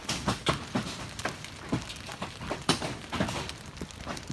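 Large hailstones striking hard and irregularly, a few sharp cracks every second, over a steady hiss of the storm.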